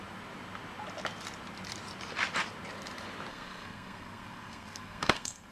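Small metallic clicks and scrapes of a decoder key being worked in a MIWA 3800 lock cylinder: a light click about a second in, a pair of scraping rattles near the middle, and a sharp cluster of clicks near the end, over a steady hiss.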